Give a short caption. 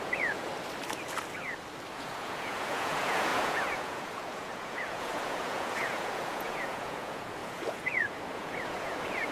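Small waves washing up on a sandy beach.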